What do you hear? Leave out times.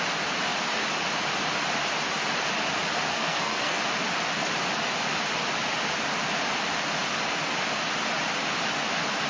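Heavy rain pouring down in a steady, even hiss, heard from under a corrugated metal roof.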